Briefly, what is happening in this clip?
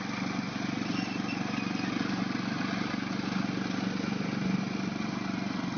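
Struck MagnaTrac mini crawler dozer's small gas engine running steadily as the machine is driven.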